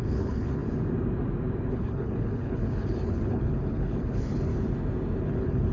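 Steady low rumble of a car cruising on a highway, heard from inside the cabin: engine and road noise with no sudden events.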